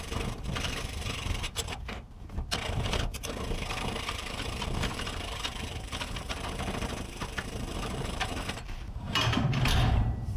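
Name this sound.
torsion shaft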